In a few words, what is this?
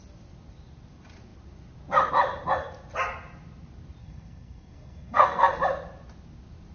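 dog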